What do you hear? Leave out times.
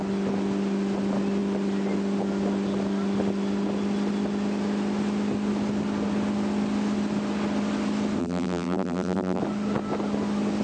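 Tow boat's engine running steadily at towing speed, one unchanging droning pitch, with wind noise on the microphone and rushing water.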